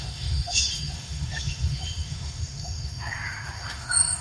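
Outdoor natural ambience: a steady high insect drone with faint, regularly repeating pips and a few short bird chirps, over a low rumble.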